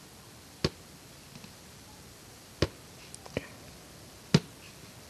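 Five faint, sharp clicks at irregular intervals: an embroidery needle punching through fabric stretched taut on an aari frame and being drawn back out.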